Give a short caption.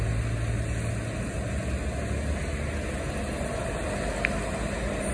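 A road vehicle's engine runs nearby as a steady low hum over street noise.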